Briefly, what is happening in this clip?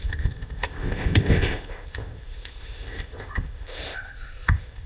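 Small metal clicks and clinks of gears, washers and a spring being handled and slid onto a gearbox shaft in the open crankcase of a Suzuki RM125 engine.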